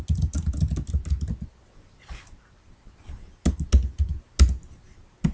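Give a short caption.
Typing on a computer keyboard: several short runs of quick keystrokes with pauses between them.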